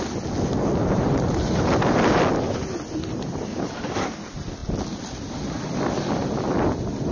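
Wind rushing over a phone's microphone while a snowboard slides down a snowy slope, the board's scrape and hiss on the snow mixed in. The rush swells loudest about one and a half to two and a half seconds in.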